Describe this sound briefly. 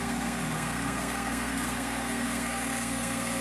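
Kubota B21 compact tractor's three-cylinder diesel engine running steadily as the tractor drives and works its loader.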